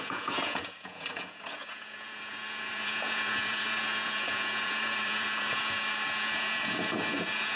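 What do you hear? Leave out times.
Tyre bead being levered onto a plastic lawnmower wheel rim with a screwdriver, giving clicks, knocks and scrapes of metal and rubber against plastic.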